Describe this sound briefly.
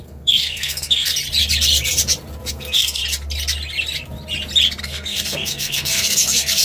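A flock of budgerigars chattering and chirping, many birds at once in a dense, broken warble.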